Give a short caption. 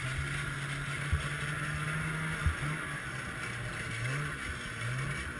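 2014 Ski-Doo Summit X snowmobile's two-stroke engine running under way, its pitch rising and falling with the throttle.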